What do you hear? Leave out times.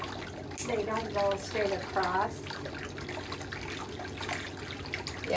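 Steel toenail nippers snipping thickened toenails.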